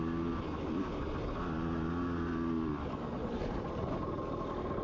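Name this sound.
dirt bike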